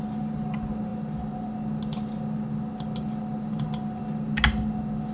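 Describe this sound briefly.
Irregular clicks of computer keyboard keys and mouse buttons.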